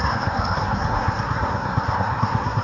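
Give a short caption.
Steady outdoor background: a low rumble and hiss with a continuous high-pitched insect drone over it.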